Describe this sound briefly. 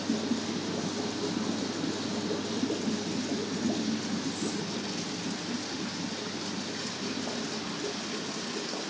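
Steady rush of bubbling, running water from the aquarium tanks' aeration and filtration.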